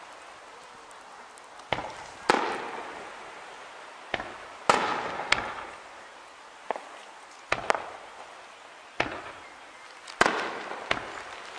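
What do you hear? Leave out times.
Aerial firework shells bursting one after another.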